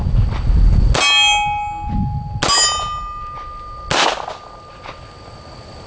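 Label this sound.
revolver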